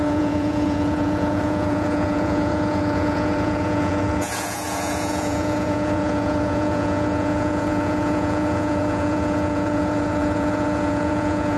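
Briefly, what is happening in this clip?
Orion VII Next Generation hybrid-electric city bus standing at high idle.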